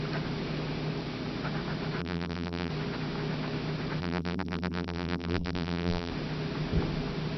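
Coloured pencil scratching on sketchbook paper in quick short shading strokes, over a steady low hum. Near the end come three dull low bumps, the last the loudest.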